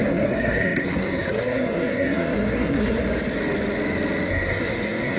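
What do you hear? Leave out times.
Honda Africa Twin's parallel-twin engine running at low speed off-road, its pitch rising and falling with the throttle, heard from a camera mounted on the bike, with stretches of hiss.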